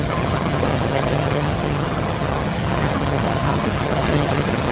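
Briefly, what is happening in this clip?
Steady wind blowing across the microphone over the wash of ocean surf, with no distinct events.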